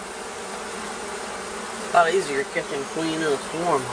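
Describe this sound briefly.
Many honeybees buzzing steadily.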